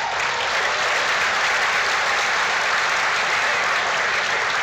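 Audience applauding loudly and steadily.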